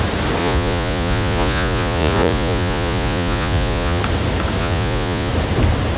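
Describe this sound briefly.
Steady low hiss of background noise.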